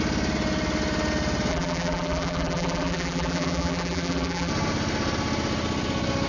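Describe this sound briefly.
Yağmur YET 510 patpat's engine running steadily while it hauls a trailer load of stones, its note wavering slightly.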